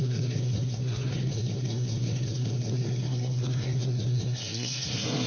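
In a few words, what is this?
car exhaust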